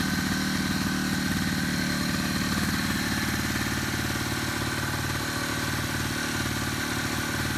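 1988 Polaris Star snowmobile's 244 cc single-cylinder two-stroke engine idling steadily.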